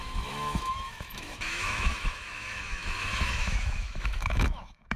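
Kawasaki KDX two-stroke dirt bike engine revving hard while the bike is wrestled upright after a crash, with knocks and thumps of handling. The sound stops suddenly near the end, followed by a few clicks.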